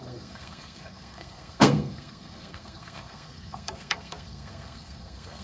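A single loud thump about one and a half seconds in, followed by a few faint clicks about two seconds later, under faint voices.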